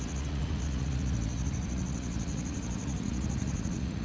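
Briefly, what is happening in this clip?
Outdoor ambience.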